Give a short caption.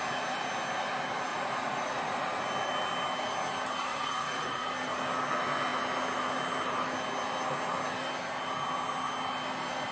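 Electric heat gun running steadily, a continuous fan whir with a steady motor whine, as hot air is played over wet epoxy resin to blend the colours.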